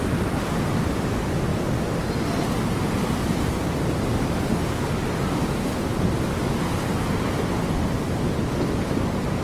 mirns: mirnser kliff - the city, the country & me: reed bends in the wind
reed bends in the wind
the city, the country & me: june 23, 2013
Mirns, The Netherlands